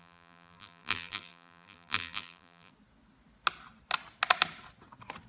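Mechanical keyboard with Cherry MX Red linear switches clacking: two key presses, each a clack down and a clack back up, then a quicker run of plastic clacks about three and a half seconds in.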